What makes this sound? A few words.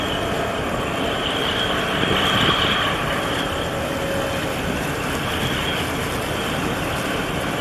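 machinery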